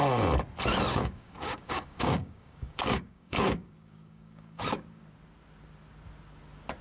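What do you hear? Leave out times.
Cordless drill driving screws into steel roofing panels in several short runs.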